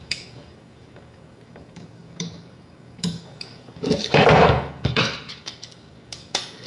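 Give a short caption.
Scattered small metallic clicks, clinks and rustles of old wires and a switch being handled in a metal electrical box.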